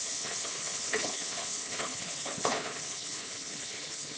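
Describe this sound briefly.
Onion-and-spice masala sizzling in oil in a kadhai on a low flame while a wooden spatula stirs it, with a few short scrapes of the spatula against the pan over a steady hiss.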